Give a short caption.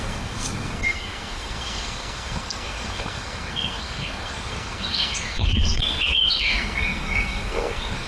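Several wild birds singing and calling, short chirps and warbling phrases overlapping.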